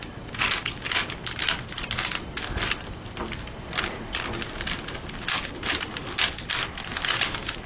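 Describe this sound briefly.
Plastic 3x3x3 puzzle cube being turned quickly by hand, its layers clicking in irregular flurries with short pauses between.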